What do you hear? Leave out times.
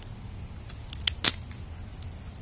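Dry twigs snapped by hand into short lengths to feed a small twig stove: a handful of sharp, separate snaps.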